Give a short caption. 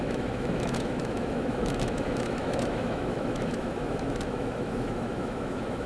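Steady road and engine noise heard inside a moving car's cabin.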